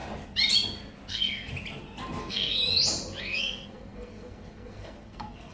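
European goldfinches calling: about four short, high chirps with quick pitch sweeps in the first four seconds.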